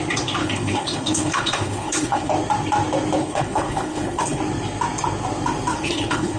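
Sunflower oil being poured into a plastic measuring cup: faint dripping and trickling, with many small clicks and short plinks.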